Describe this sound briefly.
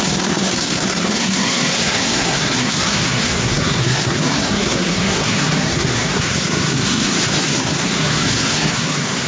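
Street ambience: vehicles passing on the road, swelling and fading several times, with people talking in the background.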